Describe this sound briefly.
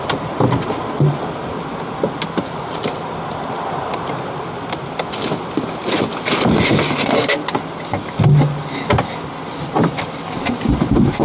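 Plastic food packaging and a plastic bag being handled and crinkled, with scattered clicks and clatter of items set down on a stainless steel sink bench.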